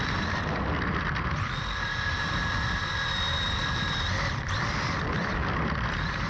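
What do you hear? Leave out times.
Small 1/16-scale Traxxas RC car's electric motor and gears whining while driving over rough concrete, heard from a camera riding on the car. Loud tyre and vibration rumble runs under the whine, and the whine's pitch shifts slightly with speed.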